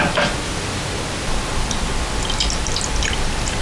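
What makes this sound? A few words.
pouring liquid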